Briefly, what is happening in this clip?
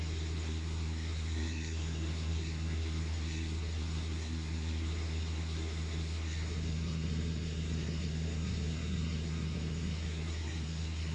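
Rebuilt Cummins M11 inline-six diesel running steadily on a test stand under heavy load.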